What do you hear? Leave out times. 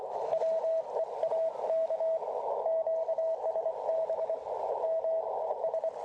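Morse code (CW) signal heard through a Yaesu FT-817 HF transceiver on the 30-metre band: a keyed tone of steady pitch in dots and dashes over band hiss narrowed by the CW filter.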